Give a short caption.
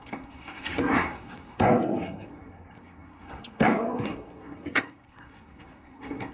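An empty metal basin clanging as it is swung and knocked about: a few sharp ringing clangs.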